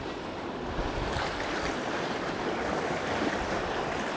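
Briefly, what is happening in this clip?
Surf washing over a rocky shoreline, with wind buffeting the microphone.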